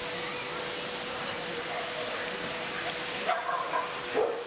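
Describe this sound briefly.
Dogs barking in short bursts.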